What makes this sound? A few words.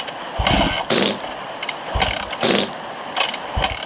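dirt bike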